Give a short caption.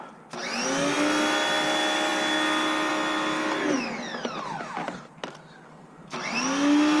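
2200 PSI electric pressure washer spraying soapy water, its motor running with a steady hum.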